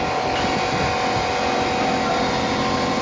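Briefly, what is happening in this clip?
Diesel engine of a JCB telehandler running steadily while it moves with a crated load raised on its boom.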